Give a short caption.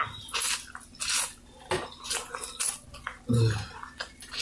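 Close-up eating of corn on the cob.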